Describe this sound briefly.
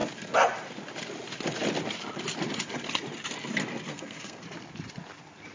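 Ridden horse moving over arena sand: soft, irregular hoof thuds against outdoor background noise.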